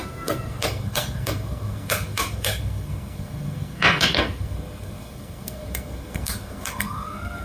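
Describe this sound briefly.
Metal fork tapping the shell of a half-boiled egg to crack it.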